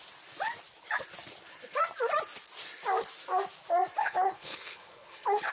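A dog yelping and whining in short pitched cries, about a dozen of them in quick runs, some falling in pitch.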